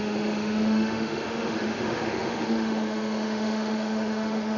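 High-powered countertop blender running at a steady speed with an even motor whine. It is blending boiled jalapeños and garlic into an emulsified sauce as olive oil goes in.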